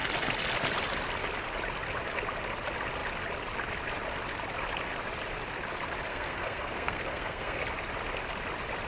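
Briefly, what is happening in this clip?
Water from a fountain splashing and pouring steadily.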